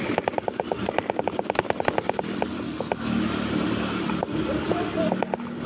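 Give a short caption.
Motorcycle engine running steadily under way, its rapid even firing pulses carrying over road noise.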